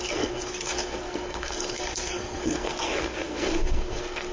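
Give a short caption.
Crunching and chewing mouthfuls of freezer frost in irregular crisp bursts, with a metal spoon scooping the frost in the bowl now and then.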